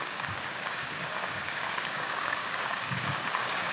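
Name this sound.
running water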